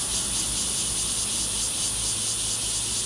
Wenquan Rd., Jhiben - Cicadas
Cicadas, Traffic Sound, The weather is very hot
Zoom H2n MS +XY